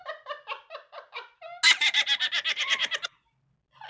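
Girls giggling in quick short pulses, then laughing louder and faster; the laughter cuts off suddenly a little past three seconds in.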